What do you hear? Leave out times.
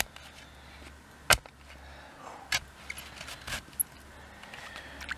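Spade repeatedly chopping and scraping into wet, twiggy soil while digging a trench through snow.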